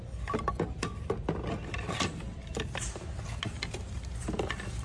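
Small wooden hanging signs and their strings of wooden beads clacking and rattling against each other as they are flipped through by hand, in a run of irregular light knocks over a steady low hum.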